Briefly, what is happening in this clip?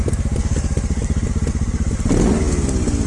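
Trials motorcycle engines idling with a fast, even ticking beat, with a few short throttle blips.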